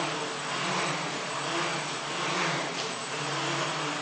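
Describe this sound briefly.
Drone's propellers whirring steadily in flight: a continuous buzzing whir with several wavering hums under it.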